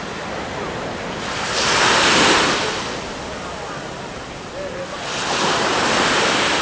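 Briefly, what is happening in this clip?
Sea waves washing in, with wind.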